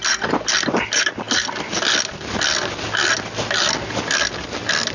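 Ratchet wrench tightening the alternator's bottom mounting bolt: repeated short strokes of pawl clicking, about two a second, spacing out toward the end.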